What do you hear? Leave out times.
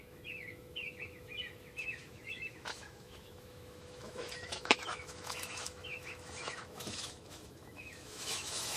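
Turkey yelping.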